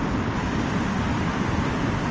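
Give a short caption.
Steady low rushing of moving river water around a raft, with no distinct splashes or oar strokes.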